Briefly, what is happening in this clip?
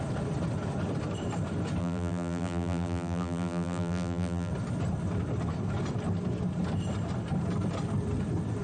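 Steady running noise from the cab of 2-foot-gauge locomotive No. 119 as it rolls along the track: a constant low drone that holds the same level throughout.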